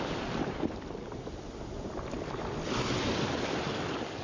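Sea surf breaking and washing up over a pebble beach, a fresh wave surging in about three seconds in, with wind buffeting the microphone.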